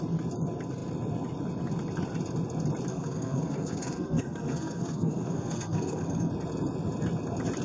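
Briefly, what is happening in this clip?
Airbus A320 jet engines at takeoff thrust, heard from inside the cabin over the wing.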